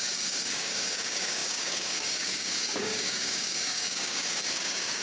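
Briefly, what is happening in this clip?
Steady loud machinery noise, hiss-like and even throughout.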